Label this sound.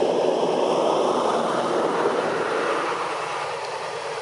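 vehicle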